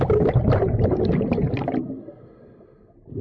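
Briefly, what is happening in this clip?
A diver breathing underwater.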